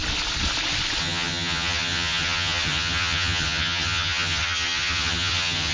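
Fish frying in hot oil: a steady, even sizzle, with an irregular low rumble underneath.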